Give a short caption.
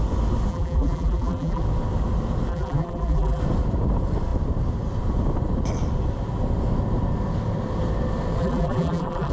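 Party boat's engines running steadily underway, a constant low drone with a faint steady hum, mixed with wind on the microphone and rushing water.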